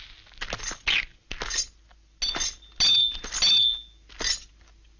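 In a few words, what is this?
knocking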